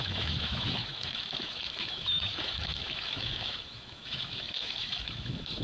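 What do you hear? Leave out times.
Water splashing and sloshing as a person in a dry suit kicks in the water and hauls onto a kayak, with scattered sharp splashes and knocks.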